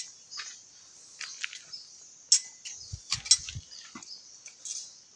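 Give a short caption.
Footsteps on rocks strewn with dry leaves: a string of short crackles and crunches.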